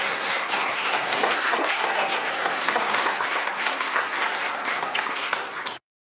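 Audience applauding, many hands clapping at a steady level, cut off suddenly about five and a half seconds in.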